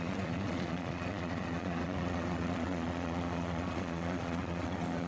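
Rice combine harvester running at work: a steady engine hum under the noise of its threshing machinery.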